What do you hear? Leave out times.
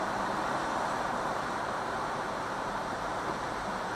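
Steady road and traffic noise from a car driving through city traffic, heard from inside the car.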